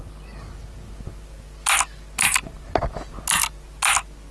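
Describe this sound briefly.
Mechanical-keyboard key clicks simulated by the Mechvibes app as keys are typed. There are three fast runs of rapid clicks.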